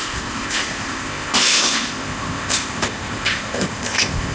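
Scrap metal parts clanking as they are sorted from an old steel toolbox: one loud clank about one and a half seconds in, as a piece lands in the ferrous pile, then a few lighter clinks and a dull thump near the end.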